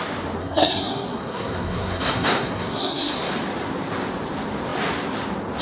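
Gold metallic foil gift wrap crinkling and tearing as it is pulled off a present. Three short high-pitched chirps sound about half a second in, around two and a half seconds in, and near the end.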